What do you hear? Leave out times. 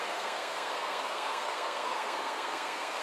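F/A-18 Super Hornet's jet engines running at full power on the carrier catapult.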